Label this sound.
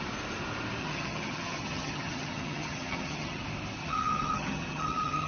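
reversing alarm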